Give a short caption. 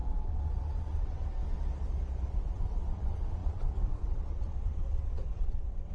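1969 Volkswagen Beetle's air-cooled flat-four engine running on the move, heard from inside the cabin as a steady low rumble with road noise.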